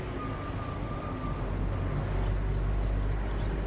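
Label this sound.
steam locomotive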